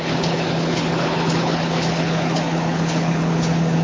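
Automatic kitchen-towel paper rewinding machine running: a steady mechanical hum with a faint, regular tick about twice a second.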